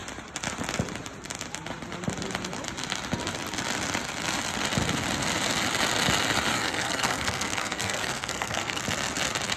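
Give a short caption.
Fireworks crackling continuously, dense like rain, with a few sharper bangs standing out.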